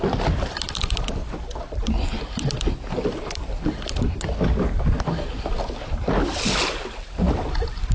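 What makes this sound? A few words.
boat at sea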